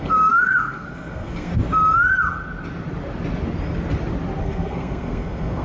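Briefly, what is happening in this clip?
A cuckoo calling.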